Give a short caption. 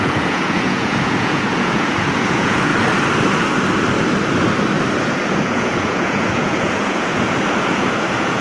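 A rain-swollen river in flood, its muddy water rushing over rocks and down small rapids in a steady, even rush of turbulent water.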